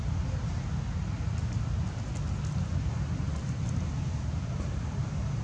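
Steady outdoor background noise: a low rumble with a hiss over it, and a few faint clicks about one and a half to three and a half seconds in.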